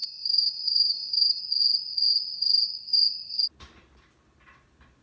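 A cricket chirping: a loud, high, continuous trill that swells about twice a second and cuts off suddenly a little over three and a half seconds in. Faint clicks and rustling follow.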